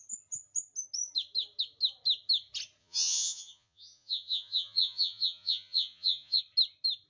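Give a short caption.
Caged kinoi songbird singing.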